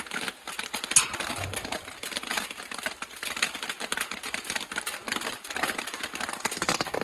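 Raindrops tapping on an umbrella overhead: a dense, irregular ticking, with one sharper click about a second in.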